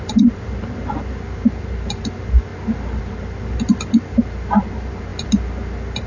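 Computer mouse buttons clicking faintly: a string of irregularly spaced single clicks and quick double-clicks.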